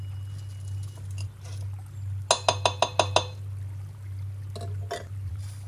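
A metal mesh strainer tapped against a glass teapot, about six quick ringing clinks in a row to knock the rinsed dried leaves out, then a couple of softer knocks as it is set down on a glass bowl. A steady low hum runs underneath.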